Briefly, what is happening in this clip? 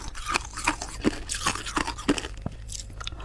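Hard clear ice being bitten and crunched between the teeth close to a small microphone.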